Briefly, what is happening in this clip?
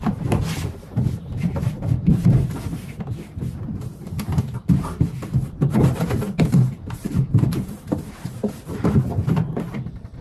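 Cloth scrubbing the plastic walls and shelves inside a refrigerator: irregular rubbing strokes.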